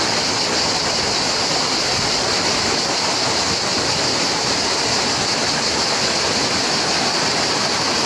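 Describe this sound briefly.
Shallow river running over stones and small rapids: a steady rush of water.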